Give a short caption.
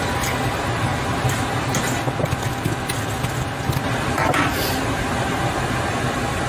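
A utensil stirring diced potatoes and beaten egg in a ceramic bowl, with small clicks against the bowl.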